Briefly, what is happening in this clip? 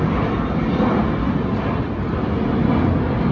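Airbus A321 jet airliner climbing out after takeoff, its engines at climb thrust.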